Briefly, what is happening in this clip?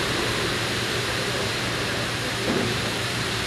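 Steady mechanical drone of machinery running, a low hum under a broad hiss.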